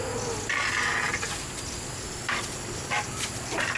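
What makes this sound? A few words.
tiling work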